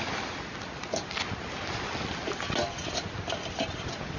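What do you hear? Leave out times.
Solo Stove Lite twig stove burning with scattered sharp clicks and pops, with the metal pot and sticks handled as the pot is lifted off.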